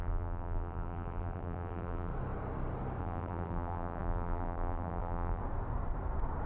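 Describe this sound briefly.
Airbus A380 on final approach with its landing gear down. Its four jet engines make a steady low rumble and rushing noise.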